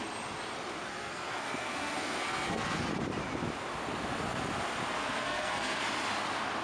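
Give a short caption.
Road traffic: cars passing at an intersection.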